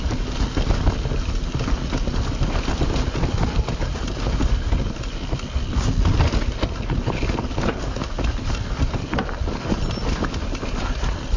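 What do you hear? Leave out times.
Mountain bike descending a steep, rocky track: tyres crunching over loose stones and the bike clattering and rattling over rocks and steps, with wind buffeting the microphone.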